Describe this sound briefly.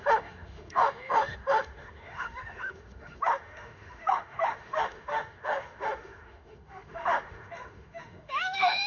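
A 9-month-old German Shepherd barking in quick runs of sharp barks, broken by a few high rising-and-falling whines, during bite-work against a decoy.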